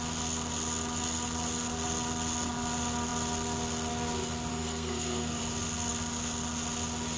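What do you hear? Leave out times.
Small 12-volt brushed DC motor from a DVD drive spinning a plastic propeller at high speed, running steadily with a whine and the whir of the blades.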